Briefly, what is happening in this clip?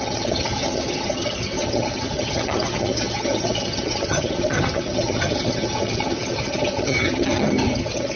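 Kitchen tap running steadily into the sink.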